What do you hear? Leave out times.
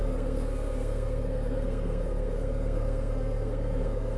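A hydraulic excavator's diesel engine running steadily with the throttle raised, heard from inside the cab.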